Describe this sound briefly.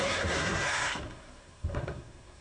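Cordless drill with a 2 mm bit running steadily as it bores two pilot holes into a wooden door.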